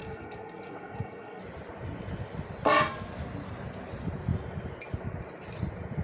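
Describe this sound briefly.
Bangles jingling in quick little shakes as hands pinch and pull soft dough.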